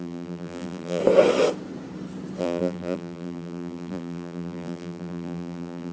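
Embroidery floss being drawn through fabric stretched in a hoop: two rasping pulls of the thread, the first and louder one about a second in, the second shortly after, over a faint steady hum.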